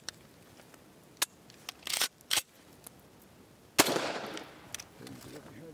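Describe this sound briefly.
Robinson Armament XCR 5.56 mm rifle fired one shot at a time with M193 ammunition straight out of a covering of sand, each shot sharp and echoing.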